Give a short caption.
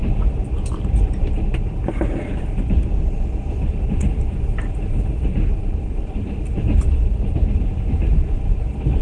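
Moving train heard from inside a passenger carriage.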